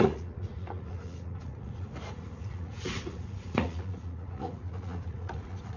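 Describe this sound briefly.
Handling noises as a plastic Memphis Shades batwing fairing is worked onto its mount at a motorcycle's fork: a few light knocks and clicks.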